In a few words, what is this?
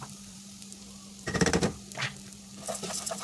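rice pot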